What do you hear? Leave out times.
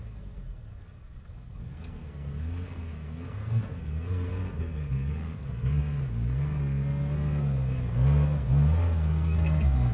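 Off-road 4x4's engine working under load, its revs rising and falling again and again as the throttle is worked.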